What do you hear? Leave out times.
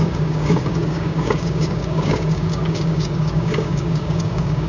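Bearded dragon chewing food from its bowl: faint, irregular crisp crunching clicks.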